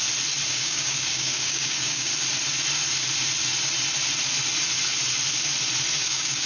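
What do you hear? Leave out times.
Minced chicken, shredded carrot and chopped spring onions sizzling steadily as they fry in oil in a frying pan, over a steady low hum.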